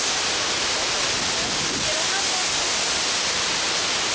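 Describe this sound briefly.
Cusárare waterfall: loud, steady rushing of water falling onto rocks, close by, with no pauses or changes.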